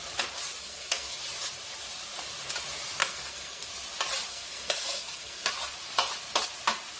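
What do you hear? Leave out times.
Onions, sweet peppers and tomatoes sizzling in oil in a pot on a gas stove, with a spoon stirring and scraping against the pot.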